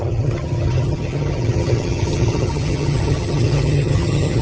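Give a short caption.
Diesel engines of a JCB 3DX backhoe loader and a Swaraj tractor running.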